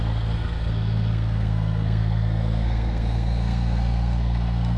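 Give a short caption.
Peterbilt 379 semi truck's diesel engine, loud and low as the truck drives slowly past.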